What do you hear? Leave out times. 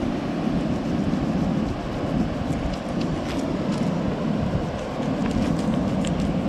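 Steady low rumble of seaside wind and surf noise.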